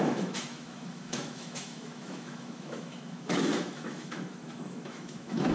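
Hard clunks and lighter clicks from hands working at the rear of a Jeep Wrangler's body, pulling off tailgate-cover clips. The loudest clunk comes a little past halfway, with another near the end.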